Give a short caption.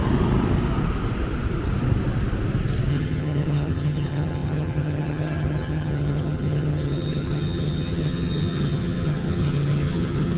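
Road traffic passing along a city street, a steady low rumble of engines and tyres.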